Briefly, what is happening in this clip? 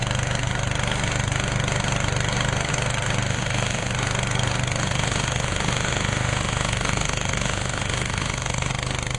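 Garden tractor's engine running steadily while driving a front-mounted snowblower through snow, a steady low drone that barely changes.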